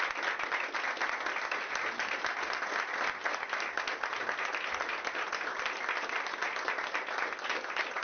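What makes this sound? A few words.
applause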